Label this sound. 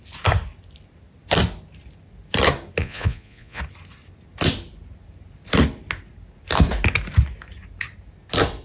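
slime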